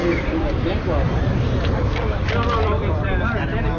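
Background voices of people talking over a low steady rumble, with a couple of brief clicks partway through.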